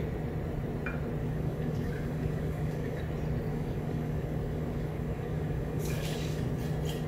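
Whiskey being poured from a bottle into a jigger, then tipped into a metal cocktail shaker with a short splash about five and a half seconds in, over a faint steady low hum.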